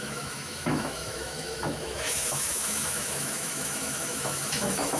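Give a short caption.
Delta toilet flushing.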